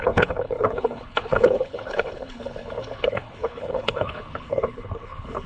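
Pool water lapping and sloshing against a camera held at the waterline, with many small irregular splashes.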